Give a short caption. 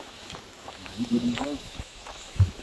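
Footsteps on a forest trail.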